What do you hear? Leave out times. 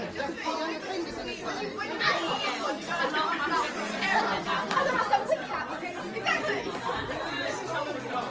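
Chatter of several people talking at once in a large room.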